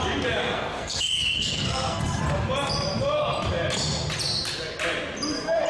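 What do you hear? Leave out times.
Basketball game in a large echoing gym: a ball dribbling on the hardwood floor, sneakers giving short high squeaks, and players calling out to each other.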